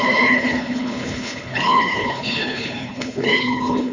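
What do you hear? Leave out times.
Kittens meowing for food, about six short, high meows in a row as they follow a plate being carried to them.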